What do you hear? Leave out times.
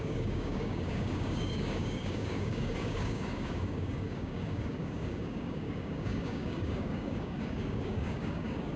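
R160 subway car running at speed through a tunnel, heard from inside the car: a loud, steady rumble of wheels on rail.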